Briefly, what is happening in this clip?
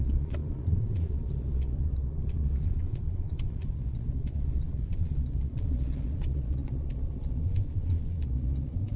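Car driving, with steady low road and engine rumble heard from inside the cabin.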